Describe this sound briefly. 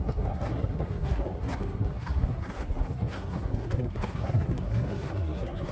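Wind buffeting the microphone, over choppy water slapping against a small aluminum boat's hull.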